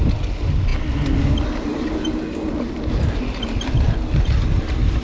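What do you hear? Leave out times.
Wind buffeting the microphone over the rumble and rattle of a mountain bike riding along a trail, with scattered small clicks and ticks.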